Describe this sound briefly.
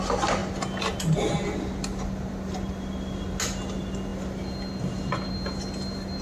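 Irregular light plastic clicks and knocks from handling the plastic housing, circuit board and wiring of a Karcher WD6 Premium wet-and-dry vacuum cleaner being reassembled.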